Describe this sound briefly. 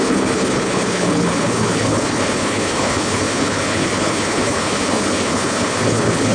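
Cockpit noise of a Cessna light aircraft on its landing approach: the piston engine and propeller running at low power under steady rushing air noise.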